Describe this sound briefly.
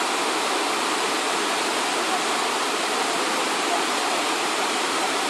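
Rushing water of a river's cascades and waterfall, a steady even hiss that does not change.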